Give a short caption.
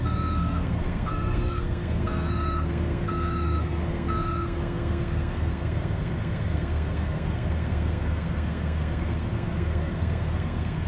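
Heavy construction machine's backup alarm beeping steadily over the low rumble of diesel engines.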